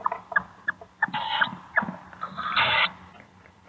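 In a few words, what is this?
owl chick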